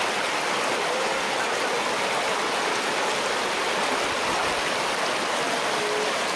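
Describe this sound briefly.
Shallow river rushing over stones, a steady rush of water.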